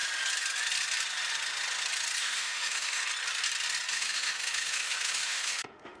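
Roller coaster ride heard from on board: a steady loud rush of wind on the microphone with the rattle of the coaster train, cutting off abruptly about five and a half seconds in.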